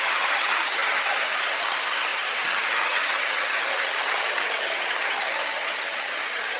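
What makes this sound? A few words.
crowd applause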